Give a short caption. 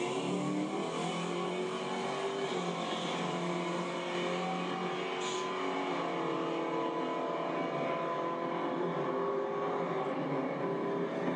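Drag-racing car engines running at full throttle down the strip, the engine note changing pitch several times as they accelerate.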